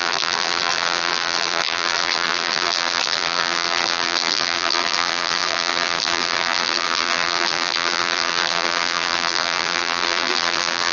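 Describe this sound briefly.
Steady rain falling, with many scattered sharp ticks of drops striking nearby, over the running of a small rain-fed stream.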